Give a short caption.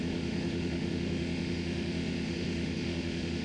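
Yamaha YZF-R6 sport bike's inline-four engine idling steadily at a standstill.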